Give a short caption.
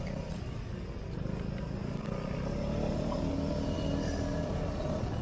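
Motor scooter ride heard from the scooter itself: a steady low rumble of the Vespa's engine mixed with wind on the mounted camera's microphone.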